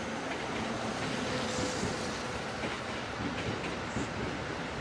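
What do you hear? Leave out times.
Kintetsu 1400-series electric train pulling into a station and braking: a running rumble with brief high wheel squeals on the curve, and a whine that falls slowly in pitch as it slows.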